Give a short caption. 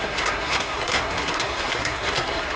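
Ore-mill machinery running: a steady low mechanical rumble with crushed rock rattling and knocking through it in many irregular sharp clicks.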